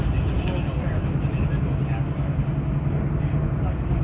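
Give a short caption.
Inside a Walt Disney World Mark VI monorail train cruising along its beam: a steady low running rumble throughout. Passengers' voices can be heard in the cabin over it.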